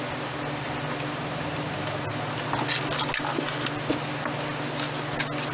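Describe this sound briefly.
A few light knocks and clicks of pine workpieces being handled and set down on a wooden workbench as glued layers are stacked, over a steady low hum.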